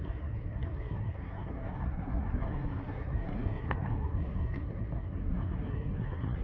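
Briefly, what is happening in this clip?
Wind buffeting an action camera's microphone on a mountain bike riding fast down a dirt singletrack, with tyres rolling over dirt and stones and occasional sharp clicks and rattles from the bike.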